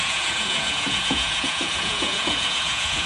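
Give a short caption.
HO scale model freight train running on the layout: its locomotives and wheels give a steady mechanical whir.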